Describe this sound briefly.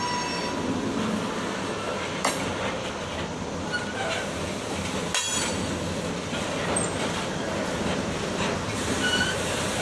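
Freight train of covered hoppers and boxcars rolling past, its steel wheels squealing on the rails in thin high whines that come and go over a steady rumble.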